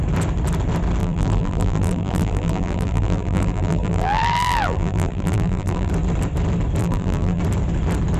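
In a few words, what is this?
car engine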